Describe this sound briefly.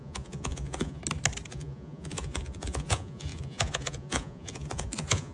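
Fast typing on a keyboard.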